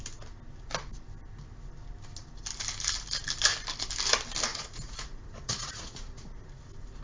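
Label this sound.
card pack wrapper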